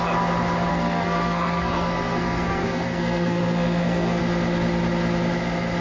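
A steady low hum with fainter steady tones above it, holding an even level throughout.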